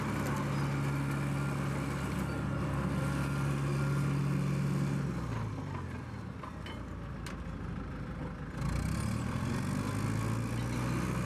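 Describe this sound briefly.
Caterpillar 955K crawler loader's diesel engine running under throttle as the machine is driven on its tracks.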